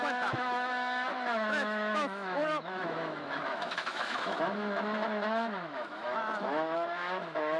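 Rally car engine heard from inside the cockpit, held at high revs on a gravel stage. The pitch falls as the driver lifts off about three seconds in and again near six seconds, then climbs back each time, with a rushing gravel noise and scattered stone clicks under the car in the middle.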